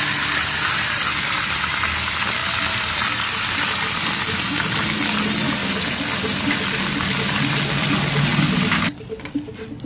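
Panfish fillets sizzling as they pan-fry in a nonstick frying pan, a steady hiss that cuts off suddenly near the end.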